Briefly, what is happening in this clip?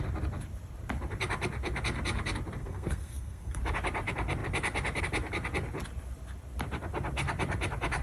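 A coin scraping the latex coating off a paper scratch-off lottery ticket: faint, quick back-and-forth scratching strokes in several runs.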